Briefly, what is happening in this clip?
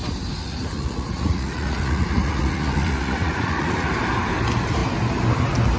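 City street traffic passing, with wind rumbling on the microphone.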